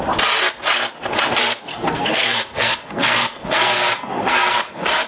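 Repeated short scraping strokes of a hand tool on the steel of a tank's drive sprocket, a few strokes a second in an uneven rhythm.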